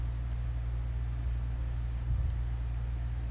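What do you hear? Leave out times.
Steady low hum, with a few faint light ticks.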